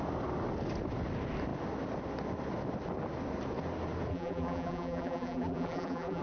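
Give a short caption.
Audi TT driven at speed on a race circuit, heard from inside the cabin: the engine running under load beneath heavy road and wind noise.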